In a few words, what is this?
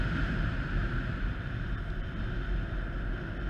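wind noise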